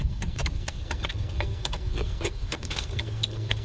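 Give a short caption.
Close-up chewing and lip-smacking of people eating roasted chicken with their hands: a dense run of irregular clicks and smacks over a low rumble.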